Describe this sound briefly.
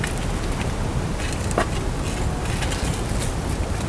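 Knife and fork cutting cooked meat in a cast iron skillet: soft scraping and squishing with a few sharp clicks of metal on the pan, over a low steady rumble.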